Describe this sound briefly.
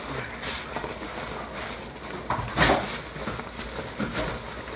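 A wooden spoon stirs pecans in a clay pot, scraping and knocking against the pot's sides at irregular moments, over a steady sizzle of the sugar syrup cooking for candied pecans.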